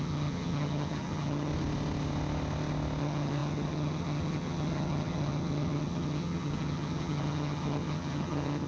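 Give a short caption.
Motorcycle engine running steadily while the bike is ridden at speed, with even wind and road noise over it.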